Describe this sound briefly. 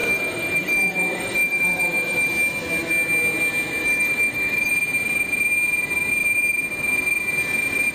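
Forklift running as it is driven and manoeuvred through a course.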